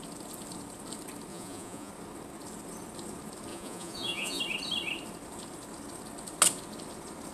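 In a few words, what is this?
bird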